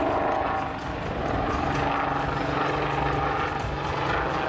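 Two helicopters flying overhead in a display pair, giving a steady drone of rotors and engines.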